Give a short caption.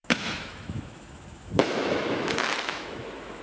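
Six 1.75-inch reloadable ball shells fired one after another from a mortar tube.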